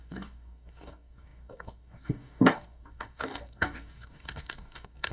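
A man drinking water close to the microphone: irregular gulps, swallows and wet mouth clicks, the loudest about two and a half seconds in.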